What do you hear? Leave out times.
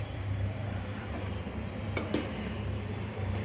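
Kitchen handling sounds at a gas stove: scattered light clicks and clinks of utensils and cookware over a steady low hum.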